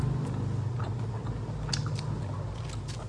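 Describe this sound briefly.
Small irregular clicks and crackles of a boiled duck-egg (balut) shell being cracked and picked off by fingertips.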